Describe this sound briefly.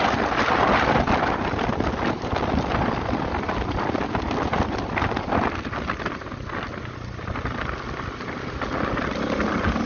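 Riding noise from a CFMOTO 300SR.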